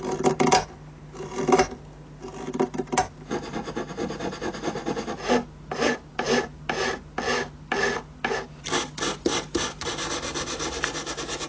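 Hand filing and sanding on a violin's wood, in back-and-forth strokes. The strokes are uneven at first, then spaced about two a second, and near the end become a fast run of about five a second.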